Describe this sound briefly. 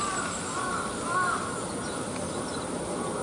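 A flock of birds calling.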